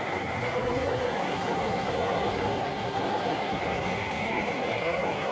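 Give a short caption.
JR East E231-1000 series electric train passing at speed while still accelerating: traction-motor whine over wheel and rail noise.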